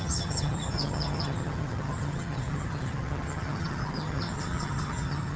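Small birds chirping faintly in the background, short high chirps in two flurries, over a low outdoor rumble.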